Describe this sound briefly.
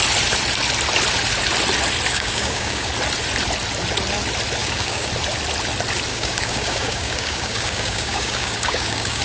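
Hybrid magur catfish thrashing together at the pond surface.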